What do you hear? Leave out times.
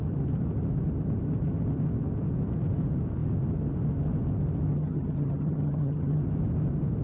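Steady low drone inside the cabin of a Boeing 737-700 in its initial climb after takeoff: the CFM56-7B turbofan engines at climb power and the rush of air past the fuselage, heard from a window seat over the wing.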